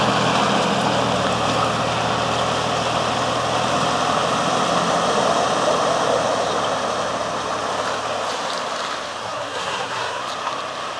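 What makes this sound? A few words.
4WD vehicle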